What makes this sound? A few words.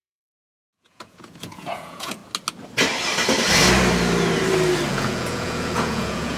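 car engine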